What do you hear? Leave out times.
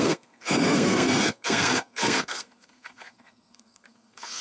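Power drill boring holes into a pine disc, in a string of short runs broken by silent gaps.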